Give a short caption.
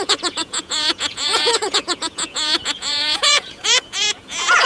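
Budgerigars chattering and warbling in quick chirps that bend up and down.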